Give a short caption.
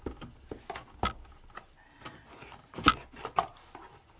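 Irregular light taps and knocks of hands pressing paper into a chipboard box and handling it on a cutting mat.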